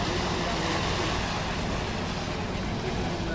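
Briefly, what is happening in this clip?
A small river boat's engine running steadily as the boat travels.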